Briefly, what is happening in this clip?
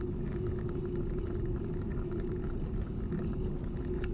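Steady rolling and wind noise from a moving bicycle ride, over a constant hum.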